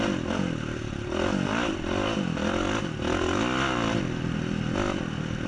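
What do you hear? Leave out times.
Honda CRF four-stroke dirt bike engine heard close up from on board, revving up and down hard again and again as the rider works the throttle, with the bike clattering and rattling over rough ground.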